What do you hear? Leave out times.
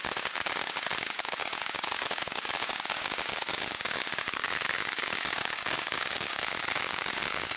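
A roll of 4,000 firecrackers going off: a dense, rapid string of bangs with no gaps, starting abruptly and holding a steady loud level.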